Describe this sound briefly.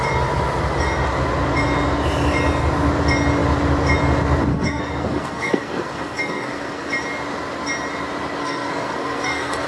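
Several CN diesel-electric locomotives heading a freight train pass close by: engines running and steel wheels rolling on the rails, growing louder as the units come alongside.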